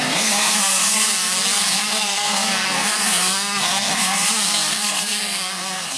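Several motocross bikes' engines revving up and down over a steady drone as they ride around the track. The sound fades out near the end.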